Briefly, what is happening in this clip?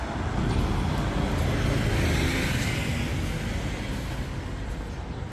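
Road traffic on a city street: cars and a city bus passing close by, with engine rumble and tyre noise.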